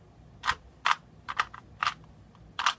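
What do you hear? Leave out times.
Plastic 3x3 Rubik's Cube being turned by hand: sharp clicks of the layers snapping round at irregular intervals, sometimes several in quick succession.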